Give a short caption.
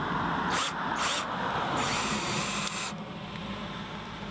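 DeWalt cordless drill driving screws at an angle through a board into a wooden post.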